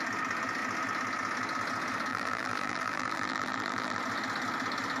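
Massey Ferguson 1035 DI tractor's three-cylinder diesel engine idling steadily.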